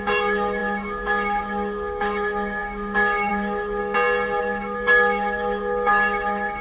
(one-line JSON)
{"title": "Favoriten, Wien, Österreich - noon chime", "date": "2013-03-27 12:00:00", "description": "chimes at noon, ambience noise, dogs, birds, traffic. recorded in 6th floor, recorder pointing to the church. - recorded with a zoom Q3", "latitude": "48.18", "longitude": "16.38", "altitude": "209", "timezone": "Europe/Vienna"}